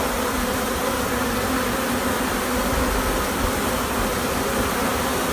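Honeybee swarm buzzing: a soft, steady hum of many bees.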